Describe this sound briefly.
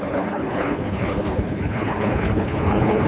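Jet noise from a Sukhoi Su-30MKI fighter flying overhead: a loud, rushing engine roar that grows steadily louder.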